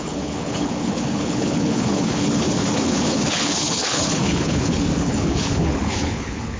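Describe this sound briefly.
Steam locomotive TKVJ nr 12 approaching and passing close beneath. Its sound grows louder to a peak, with a few sharp clicks.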